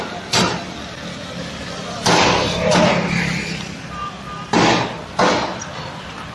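Sharp knocks in three pairs, about two and a half seconds apart, over a faint low steady hum.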